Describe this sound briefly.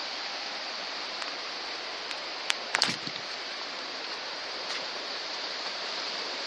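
A river rushing steadily, with a few brief sharp clicks and knocks scattered through.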